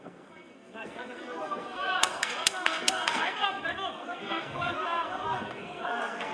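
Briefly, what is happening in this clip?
Indistinct voices shouting across a large hall.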